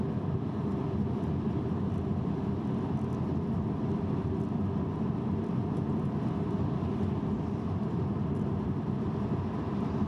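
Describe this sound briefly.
Steady road and tyre noise of a car cruising at motorway speed on wet asphalt, heard from inside the cabin as a deep, even rumble.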